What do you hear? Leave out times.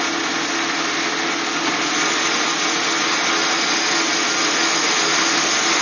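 Metal lathe running under load while its tool post cutter rough-turns a pen blank.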